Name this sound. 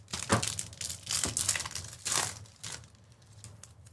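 pack wrapper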